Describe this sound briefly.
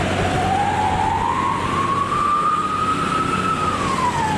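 Bus fitted with a modified 'serigala' (wolf) exhaust, howling.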